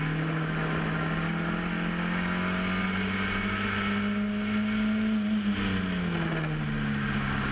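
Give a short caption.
Formula Ford 1600 race car's Ford Kent four-cylinder engine heard from on board at racing speed, over the rush of wind and road noise.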